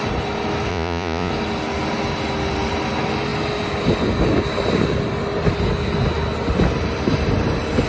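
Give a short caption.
JCB 3CX backhoe loader's diesel engine running under hydraulic load while the backhoe digs.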